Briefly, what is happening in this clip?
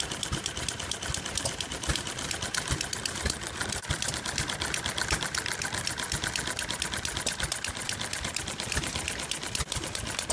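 Small homemade four-stroke overhead-valve gasoline engine running steadily, a fast, even clatter of firing strokes and valve gear. It has no governor, so it runs continuously instead of hitting and missing.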